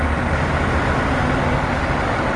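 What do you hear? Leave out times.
Highway traffic noise in stopped traffic: idling and slowly moving vehicle engines under a steady road rumble.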